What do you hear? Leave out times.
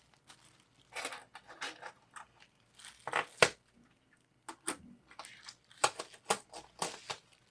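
Metal peso coins clicking and clinking as they are picked up and stacked on a wooden table, in scattered single clicks.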